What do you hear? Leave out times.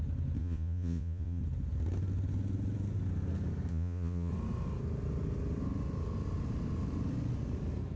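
Polaris Sportsman 1000 ATV's twin-cylinder engine running under changing throttle while riding, its pitch rising and falling.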